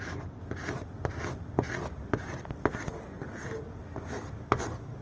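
A squeegee scraping in repeated short strokes over the transfer tape of a vinyl decal on a truck window, pressing the sticker onto the glass to work out air bubbles; about two strokes a second.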